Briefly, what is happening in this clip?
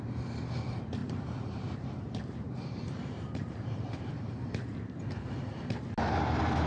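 Road traffic on the street alongside.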